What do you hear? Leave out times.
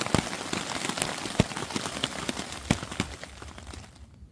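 Steady rain pattering on a hammock's rain tarp, heard from inside, with single heavier drops tapping on it.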